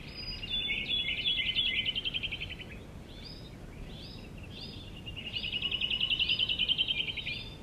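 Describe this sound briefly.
Songbirds singing.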